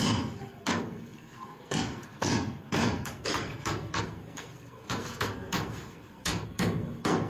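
Hammer blows on a brick wall during electrical conduit work: about fifteen sharp knocks at an uneven pace, each with a short ringing tail, with brief pauses about halfway through and near the end.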